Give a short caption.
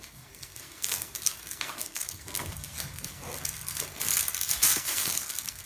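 Irregular rustling and crinkling of pads and bedding as Maltese puppies scramble and play on them, with a few soft thumps.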